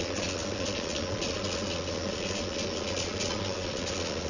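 Potato and onion pakoras deep-frying in a pan of hot oil: a steady sizzle with fine crackling, over a steady low hum.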